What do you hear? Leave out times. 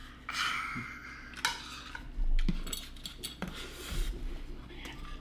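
Forks and spoons scraping and clinking against bowls and plates at a meal, with several sharp knocks.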